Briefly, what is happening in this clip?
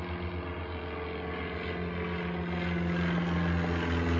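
Light single-engine propeller plane droning as it flies in, growing steadily louder.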